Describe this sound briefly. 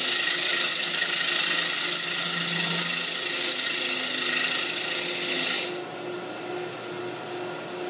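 Wood lathe turning a mahogany bowl.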